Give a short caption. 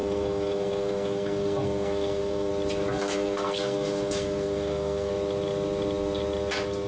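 Electric potter's wheel running with a steady hum, with a few faint drips and light clicks as a hand goes into the water.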